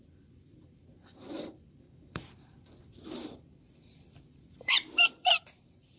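Snow shovel scraping across snowy brick pavers several times, a couple of seconds apart. About four and a half seconds in come three loud, sharp yelps in quick succession. Near the end there is a short high whining cry.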